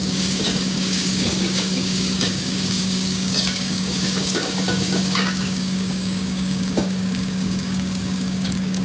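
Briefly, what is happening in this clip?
Fried rice sizzling as it is stir-fried in a wok over a gas burner, a metal ladle scraping and clacking against the wok many times, over a steady low hum.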